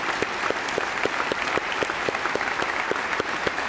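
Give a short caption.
Audience applauding.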